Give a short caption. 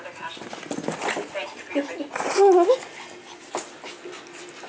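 A dog and a puppy playing with a rope toy: scuffling and light clicks of paws and toy.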